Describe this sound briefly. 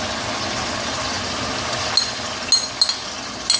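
Onions and tomatoes sizzling in hot oil in a metal wok, stirred with a metal slotted spoon that scrapes and clinks against the pan.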